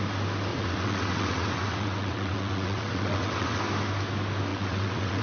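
Steady mechanical hum with an even hiss.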